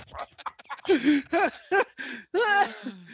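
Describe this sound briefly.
A man laughing hard: a quick run of short breathy gasps.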